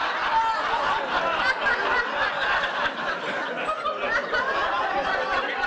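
Comedy club audience laughing loudly at a punchline, many voices overlapping at once.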